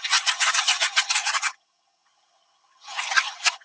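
Crunching and crackling as a car tyre rolls over and crushes small objects on asphalt: a dense run of sharp cracks for nearly two seconds, then a shorter burst of crunching about three seconds in.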